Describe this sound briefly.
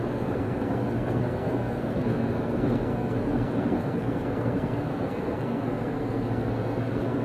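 Steady road noise inside a car cruising on a freeway: a low hum of engine and tyres under a constant rush of wind.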